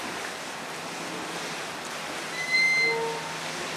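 Rough river water splashing around a passing harbour ferry's bow, with wind on the microphone and a steady low engine hum. A short high-pitched tone sounds about three seconds in.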